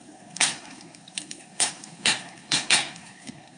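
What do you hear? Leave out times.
Logs burning in a fireplace, crackling with irregular sharp pops, some single and some in quick clusters, over a faint steady low hum.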